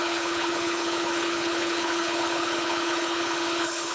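Gas-engine-driven Craftsman air compressor running steadily, a constant hum over an even engine pulse and hiss.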